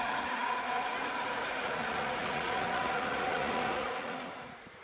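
Vintage museum tram passing on the track: steady wheel-and-rail noise with a whine over it, which fades away about four seconds in as the tram moves off.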